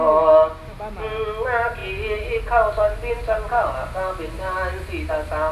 Xinsheng N. Rd, Taipei City - Pudu
Traditional Ceremony, Daoshi, Read singing the name of the household, Sony PCM D50 + Soundman OKM II
Taipei City, Taiwan